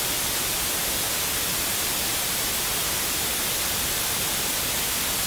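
Steady, even hiss, brightest in the high range, with no other sound in it.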